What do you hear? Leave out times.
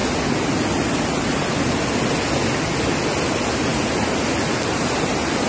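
Muddy floodwater rushing in a fast torrent down a street channel: a steady, loud rush of water with no let-up.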